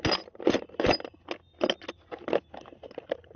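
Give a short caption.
Loose metal nuts, bolts and tools clinking and clattering in a tractor's metal toolbox as a hand rummages through them, in quick irregular bursts, searching for a replacement rotavator nut.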